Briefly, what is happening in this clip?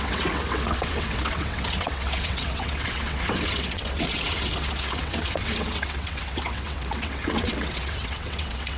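Steady rain with the crackle and snap of twigs and leaves as an African elephant feeds on branches.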